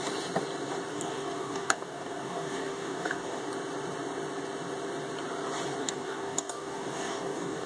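Steady hum of a desktop computer with a handful of short, sharp clicks, a computer mouse being clicked. Two of the clicks come close together late on.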